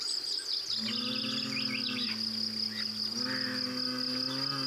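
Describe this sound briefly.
Fighting bulls mooing.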